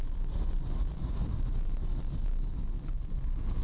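Steady low rumble of a road vehicle driving, heard from inside its cabin.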